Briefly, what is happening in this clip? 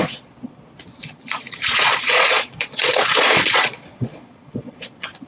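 Trading-card pack wrapper being torn open and crinkled by hand.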